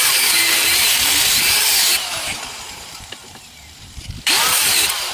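Angle grinder cutting through a steel sway-bar drop link in two bursts: one running for about two and a half seconds, then a shorter one of about a second near the end. Its pitch wavers as the disc loads up in the cut.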